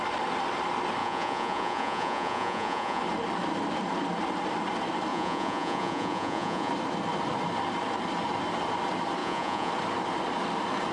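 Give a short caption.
Small manual metal lathe running steadily at low speed with the half nut engaged, its gears and lead screw driving the carriage while a threading tool cuts a coarse tapered thread in hot-rolled mild steel bar.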